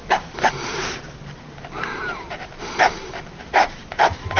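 Pencil sketching on a notebook page: short scratchy strokes, most of them in the second half. Between them is a person's loud breathing.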